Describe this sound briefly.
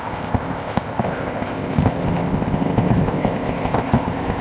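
Giant FastRoad Advanced 1 road bike rolling along a concrete path, heard through a handlebar-mounted camera: steady tyre and road noise with frequent rattling knocks from the bike and its mounts over bumps.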